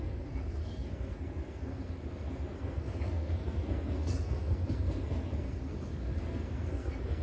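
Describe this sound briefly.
Diesel-hauled freight train approaching and crossing a steel girder bridge.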